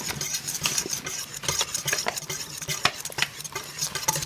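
Stirring flour into a wet yeast-and-sugar mixture in a bowl: irregular scraping and knocking of the stirring utensil against the bowl, with quick clicks throughout.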